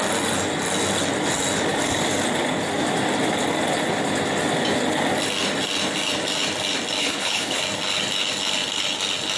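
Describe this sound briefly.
Hand-held turning chisel cutting into a block of wood spinning on a wood lathe: a continuous rasping scrape.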